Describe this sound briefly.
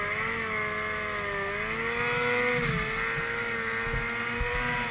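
Boost-It turbocharged Polaris Pro RMK snowmobile's two-stroke engine running hard in deep snow, its pitch rising and falling with the throttle.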